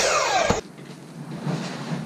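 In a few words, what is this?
miter saw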